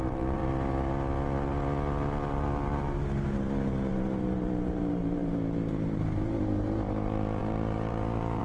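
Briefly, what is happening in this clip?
Honda CBR sport motorcycle's engine running under way, its pitch rising and falling with throttle and gear changes.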